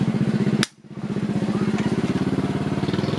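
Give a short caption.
A small engine running steadily with a fast, even pulse.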